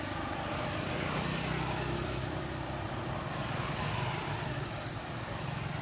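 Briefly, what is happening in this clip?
Road traffic: motor vehicles driving past.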